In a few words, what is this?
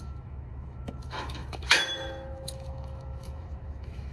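ratchet strap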